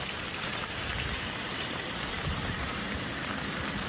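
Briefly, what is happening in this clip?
Steady rain falling on a wet street, with a low rumble underneath.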